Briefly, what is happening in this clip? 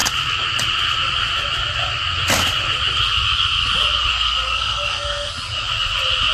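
A steady chorus of calling frogs runs throughout.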